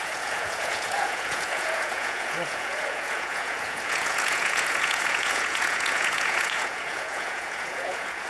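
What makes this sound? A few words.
applause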